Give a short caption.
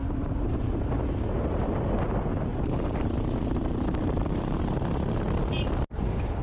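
Motorcycles running along a road, recorded from a moving bike: a steady engine drone under heavy wind rumble.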